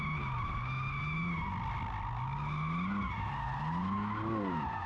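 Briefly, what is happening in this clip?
BMW M4's twin-turbo straight-six revving up and down again and again while drifting, its tyres squealing in long, wavering screeches.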